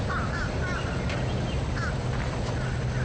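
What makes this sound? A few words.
birds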